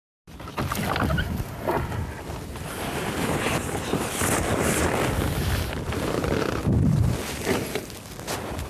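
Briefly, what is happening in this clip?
Irregular clicks, knocks and rustling of gear being handled at a pickup's camper shell side window, with footsteps on dry ground. Several sharper knocks stand out.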